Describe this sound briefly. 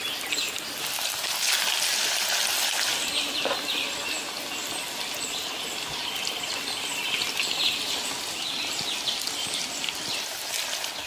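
Fish patties deep-frying in hot oil in a clay pot.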